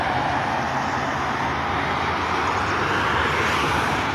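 Highway traffic noise: the tyre hiss of cars passing on the road below, swelling about three seconds in.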